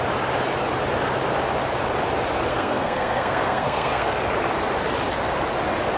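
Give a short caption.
Steady rush of river water flowing past, an even hiss with no rhythm.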